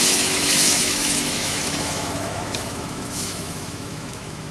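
Sizzling hiss from a hot pan of rice and lentils just after water has gone in, dying away steadily, with a spatula stirring through the liquid.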